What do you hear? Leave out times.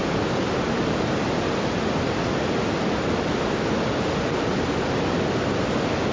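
Floodwater of the Mae Klang river rushing steadily over the waterfall, a dense, even roar of water.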